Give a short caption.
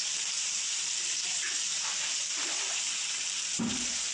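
Chicken pieces frying in hot oil in a pan.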